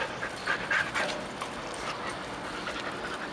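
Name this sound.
dog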